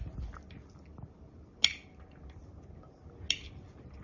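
Chopped onion being pushed by hand off a plate into a glass bowl, a faint scraping and rustling broken by two sharp clicks about a second and a half apart.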